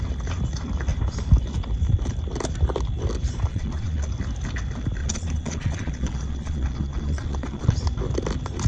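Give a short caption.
Two beaver kits gnawing and chewing chunks of sweet potato: a run of small, irregular crunchy clicks from their teeth, over a low steady rumble.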